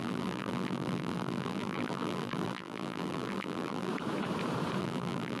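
Rain starting in a thunderstorm: big scattered raindrops striking close by with sharp, irregular ticks over a steady hiss of falling rain.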